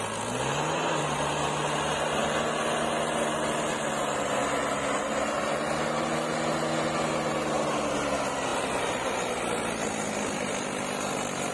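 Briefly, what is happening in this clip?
Mahindra 475 DI tractor's diesel engine running under load while pulling a loaded grain trailer, its speed rising and falling several times as the throttle is opened and eased.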